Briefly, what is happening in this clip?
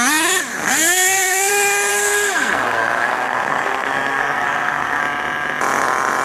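Small nitro engine of an HPI Savage RC monster truck revving up and down in repeated bursts, with stretches of steady high-pitched running between them.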